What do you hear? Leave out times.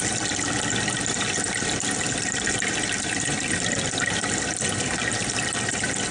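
Aquarium water trickling and bubbling steadily, with a constant patter of tiny pops.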